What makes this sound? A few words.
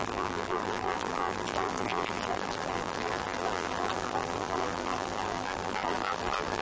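dog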